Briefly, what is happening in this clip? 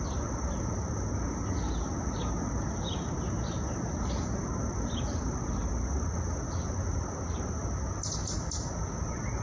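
A steady, high-pitched drone of insects over a low, even rumble of light traffic, with scattered short bird chirps.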